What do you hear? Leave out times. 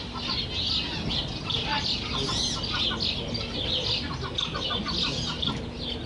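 Dense, continuous high-pitched chirping and peeping from several birds, over a low steady hum.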